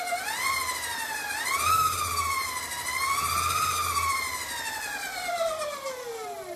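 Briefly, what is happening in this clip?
Electric bike motor under Fardriver controller drive, whining as the throttle spins the wheel up off the ground. The pitch follows the wheel speed.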